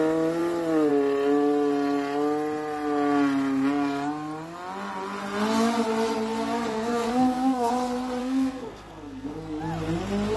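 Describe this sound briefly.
Motorcycle-engined mini modified pulling tractor running at high revs under load as it drags a weight-transfer sled.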